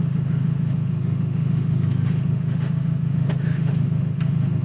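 Toyota Camry race car's engine idling steadily, with a fast, even pulse. A few light clicks come in the middle as the dashboard wiring and trim are handled.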